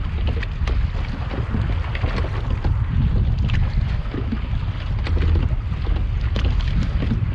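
Wind buffeting the microphone over the hiss and splash of water rushing past the hull of a small sailing boat under way, with many small splashes.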